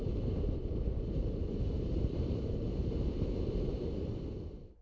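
Wind rushing over the microphone of a camera mounted outside a VW Lupo driving along a road, with tyre and engine noise underneath; it cuts off near the end.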